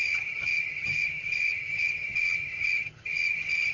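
Crickets chirping in a steady, even rhythm, about two chirps a second at one high pitch. It starts abruptly on the silence after the last word, like the stock chirping-crickets effect for an awkward pause.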